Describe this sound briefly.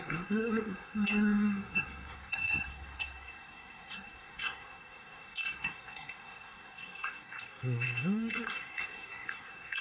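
Close-up chewing and mouth noises, many small sharp clicks, of a person eating rice and soy-sauce-fried bacon.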